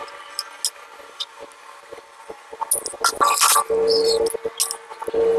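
Small plastic gears on steel shafts being handled and turned by hand: light clicks and rattles, with a louder clatter about three and a half seconds in. A steady hum comes and goes behind it.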